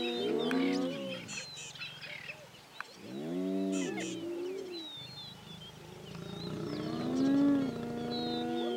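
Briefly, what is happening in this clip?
Spotted hyenas calling at a lion: a series of drawn-out groans and lows, several overlapping, some arching up and down in pitch.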